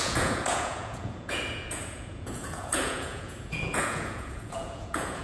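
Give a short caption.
Table tennis rally.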